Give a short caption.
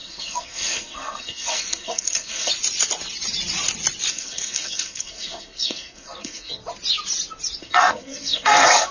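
Dry garlic being peeled by hand.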